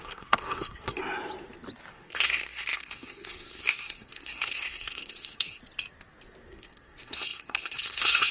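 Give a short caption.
Metal tackle clinking and rattling in irregular bursts as a jerkbait's treble hooks are worked free from a pike's jammed jaws.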